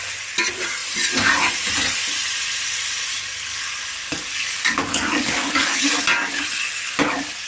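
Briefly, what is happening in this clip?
Meat and spices frying and sizzling in an aluminium pot while a metal spoon stirs, clinking and scraping against the pot at irregular moments.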